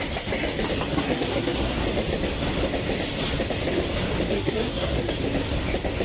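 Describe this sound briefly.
Freight train's covered goods wagons rushing past at speed, wheels clattering over the rail joints.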